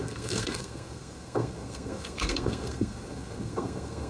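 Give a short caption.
Hands poking and pressing slime.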